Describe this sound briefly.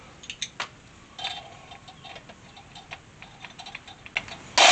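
Handheld cordless power tool cutting through a steel threaded rod clamped in a vise.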